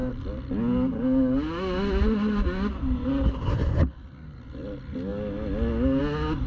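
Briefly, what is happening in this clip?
Motocross bike engine heard from on board, revving hard and falling back again and again as the rider works the throttle and gears round the track.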